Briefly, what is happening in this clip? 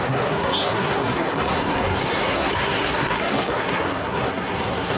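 Steady rush of wind over the microphone mixed with tyre and road noise from riding along a road in traffic.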